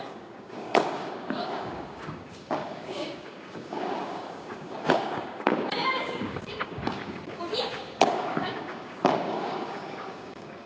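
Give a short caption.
Padel rally: the ball is struck back and forth with padel rackets and rebounds off the glass walls of the court.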